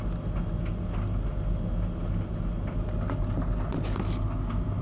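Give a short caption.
Miele W 5873 front-loading washing machine tumbling a wet load of dark cotton laundry during the wash, with a steady low hum. A few short clicks, about three, come from buttons or zippers knocking against the drum.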